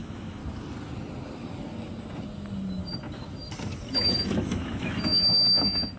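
T8K tram running on rails with a steady low rumble. From about two and a half seconds in come short, high-pitched wheel squeals, building to a longer squeal near the end that is the loudest sound.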